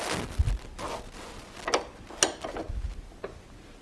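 Steel spanner wrench tightening an ER32 collet nut on a collet chuck: rubbing and scraping at first, then a few sharp metal clicks as the wrench bites and turns the nut.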